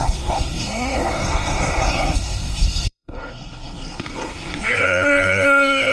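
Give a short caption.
Sheep bleating.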